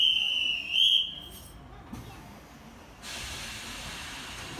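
A high whistle blown twice, one long blast and one short, then about three seconds in a steady hiss sets in as the Sagano Romantic Train starts to pull away from the platform.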